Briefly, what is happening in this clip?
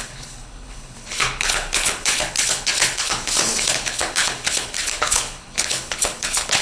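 A deck of tarot cards being shuffled by hand.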